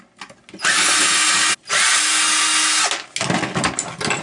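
A power drill runs twice, about a second each with a short break between, while a house fan's motor is being opened. Clattering knocks of metal parts follow near the end.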